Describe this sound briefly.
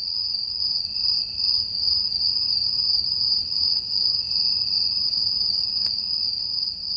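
Crickets chirring in a steady, high-pitched chorus, with a softer rhythmic pulsing lower down.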